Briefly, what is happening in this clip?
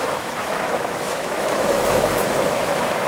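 Scania truck rolling slowly over a gravel road.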